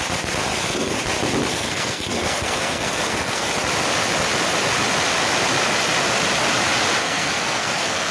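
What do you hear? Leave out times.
Long strings of red firecrackers going off on the pavement.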